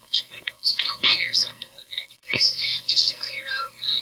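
A boy's voice, faint and thin, like whispering, with two sharp clicks about a second and two and a half seconds in.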